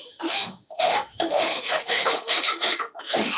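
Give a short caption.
Metal spatula scraping and stirring a thick mashed potato, cauliflower and pea filling around a metal kadai.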